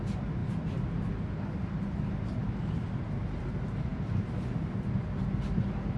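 Electric SKM commuter train giving a steady low rumble and hum, with a few footsteps of passengers walking past close by.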